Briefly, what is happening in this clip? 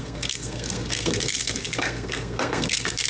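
3x3 speedcube being turned fast by hand: rapid runs of plastic clicking and clacking as the layers snap round.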